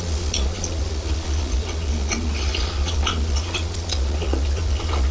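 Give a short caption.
Close-miked biting and chewing of devilled chicken sausage: many short mouth clicks and crackles, scattered unevenly, over a steady low hum.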